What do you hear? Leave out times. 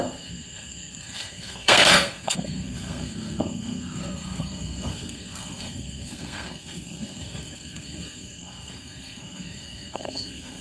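Metal parts of a rusty hydraulic bottle jack being handled and taken apart on a steel diamond-plate bench: scattered sharp metallic clanks and knocks.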